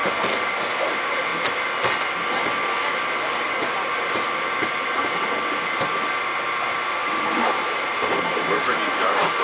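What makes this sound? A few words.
motor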